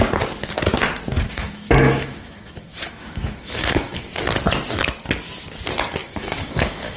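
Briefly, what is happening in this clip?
Tarot cards being shuffled and handled by hand.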